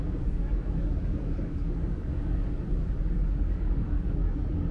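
Hong Kong Peak Tram funicular car running on its track: a steady low rumble with a droning hum.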